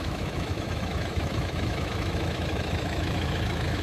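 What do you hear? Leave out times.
Freshly overhauled Eicher E483 CNG engine idling steadily, running as it should after the rebuild.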